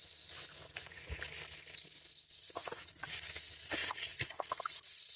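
Footsteps rustling through leafy undergrowth, with scattered snaps and clicks of twigs, under a steady high buzz of insects that swells and fades.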